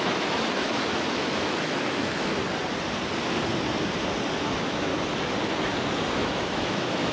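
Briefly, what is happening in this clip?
Ocean surf breaking and washing onto a beach, a steady rush of noise.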